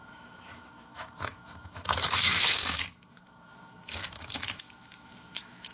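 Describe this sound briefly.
Hard plastic parts of a Matchbox garage playset clicking, snapping and scraping as pieces are fitted together and handled, in scattered short clicks and rattles.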